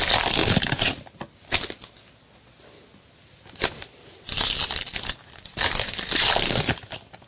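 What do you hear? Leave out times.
Wrappers of Topps Allen & Ginter baseball card packs being torn open and crinkled in the hands, in three main stretches of rustling with short pauses between.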